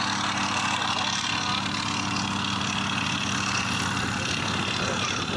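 Light aircraft's piston engine running steadily at idle, a constant droning hum.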